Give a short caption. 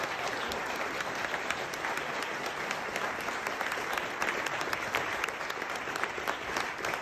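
Audience applauding steadily, many people clapping at once.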